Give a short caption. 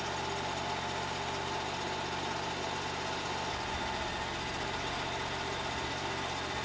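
Machinery running steadily.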